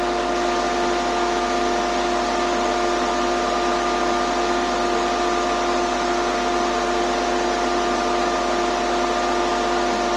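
Steady electrical hum made of several whining tones over a faint hiss, unchanging throughout: background noise picked up by a webcam microphone in a dark, still room.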